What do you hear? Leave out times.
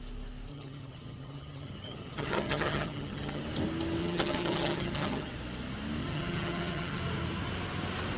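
Heavy goods trucks' diesel engines labouring through deep mud, revving up and down over and over.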